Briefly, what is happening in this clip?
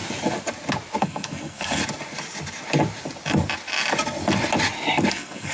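Plastic interior dome-light lens and housing being handled: a few scattered sharp clicks and light rubbing of plastic.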